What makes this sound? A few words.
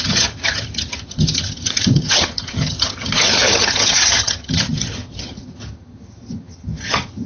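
booster pack wrapper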